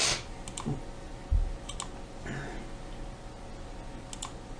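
A few sharp computer-mouse clicks scattered over the seconds, with a short hiss at the start and a dull low thump about one and a half seconds in.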